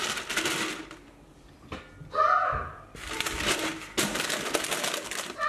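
Parchment paper crinkling and rustling as it is pressed into a pressure cooker's inner pot under the air-fryer basket, in bursts with a quieter gap about one and a half seconds in.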